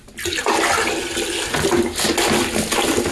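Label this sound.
pouring liquid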